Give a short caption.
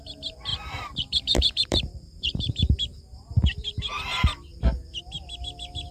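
Young Bangkok game chicken making soft, wavering low calls, with repeated bursts of high chirping throughout.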